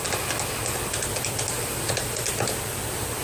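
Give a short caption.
Buttons of a Texas Instruments TI-30X IIS scientific calculator pressed one after another, a run of soft, irregular clicks as a long string of figures is keyed in to be added up.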